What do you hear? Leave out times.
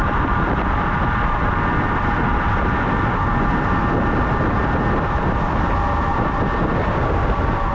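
Kaabo Wolf King GT electric scooter riding at speed.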